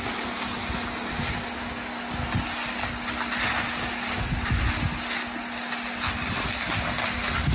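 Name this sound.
wind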